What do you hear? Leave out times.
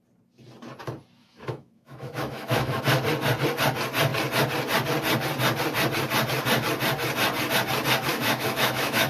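Handsaw cutting cherry stock in a wooden mitre box.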